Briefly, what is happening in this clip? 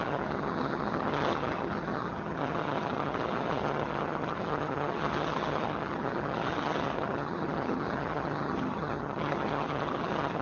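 Steady rush of airflow over the onboard keychain camera's microphone as the Radian glider flies with its motor off, the folded propeller giving no whine.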